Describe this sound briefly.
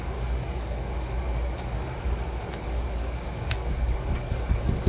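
Paintbrush dabbing and scrubbing paint on paper, a soft rubbing with light ticks, over a steady low hum.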